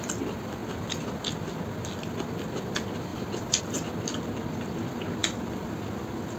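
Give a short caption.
Close-miked eating by hand: scattered sharp, wet clicks and smacks from chewing and from fingers mixing rice and chicken curry on a steel plate, about a dozen at irregular intervals.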